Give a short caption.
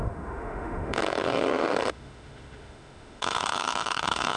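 A-10 Warthog's GAU-8 Avenger 30 mm rotary cannon firing. Jet rumble.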